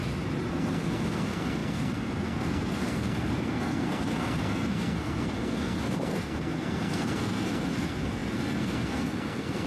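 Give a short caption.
Freight train of intermodal wagons carrying swap-body trailers running through the station close by, wheels clattering over the rails.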